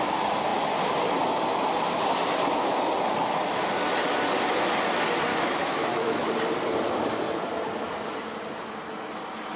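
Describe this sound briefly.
Electric multiple-unit passenger train passing close by.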